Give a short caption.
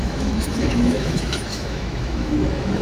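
Steel bolts clicking and clinking as they are handled and set by hand into the aluminium camshaft housing on the cylinder head of a Suzuki Brezza 1.3 diesel engine, over a steady low rumble.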